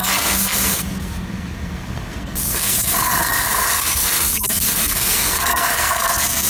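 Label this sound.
airbrush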